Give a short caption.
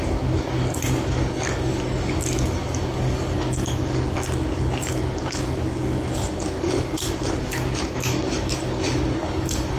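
Close-miked chewing and biting of fried chicken, with many sharp wet mouth clicks and smacks throughout, over a steady low hum.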